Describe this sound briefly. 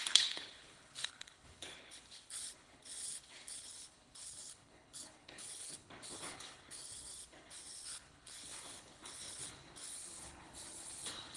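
Aerosol spray-paint can hissing in a run of short bursts.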